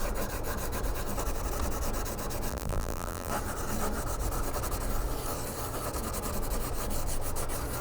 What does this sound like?
Sound effects > Objects / House appliances
OBJWrite-Blue Snowball Microphone Crayon, Writing, Drawing, Scribbling Nicholas Judy TDC
A crayon writing, drawing or scribbling.
Blue-brand, Blue-Snowball, crayon, draw, foley, scribble, write